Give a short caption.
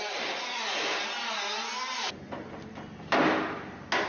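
Angle grinder with a cut-off wheel cutting through the thin sheet steel of a rusted car door, its pitch wavering as the wheel is loaded.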